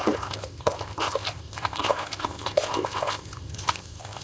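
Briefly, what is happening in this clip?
A hooked fish splashing and thrashing at the water's surface as it is pulled out on a fishing pole.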